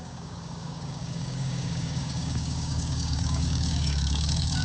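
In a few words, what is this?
car engine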